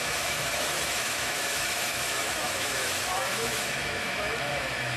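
Steady whirring hiss of a servo-hydraulic loading system, its hydraulic pump and actuator running through a fatigue test on a concrete girder.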